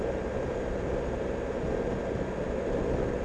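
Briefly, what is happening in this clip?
2019 BMW R 1250 GS Adventure's boxer-twin engine running at a steady cruise, mixed with steady wind rush on the microphone.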